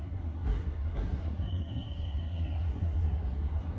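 KZ4AC electric locomotive running light past the platform, a steady low rumble. Two short clacks come about two-thirds of a second and a second in. A thin high squeal lasts about a second near the middle.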